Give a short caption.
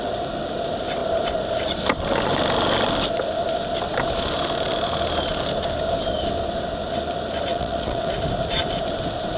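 Small live-steam model boat running under way.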